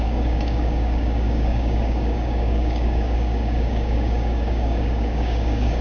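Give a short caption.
A steady low background hum throughout.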